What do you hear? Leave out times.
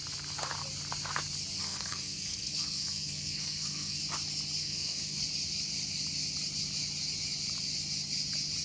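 A steady, high-pitched chorus of summer insects chirring in garden vegetation.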